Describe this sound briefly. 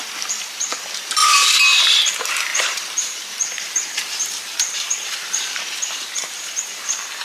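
Sheep and goats bleating.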